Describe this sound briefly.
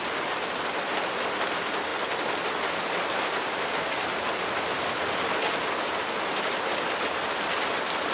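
Steady rain falling, a dense hiss of drops with fine scattered patters.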